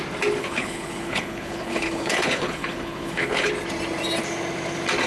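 John Deere 3039R compact tractor's diesel running with a steady whine under hydraulic load as its 385A backhoe bucket rips through hybrid poplar roots, with several sharp cracks as roots snap and tear.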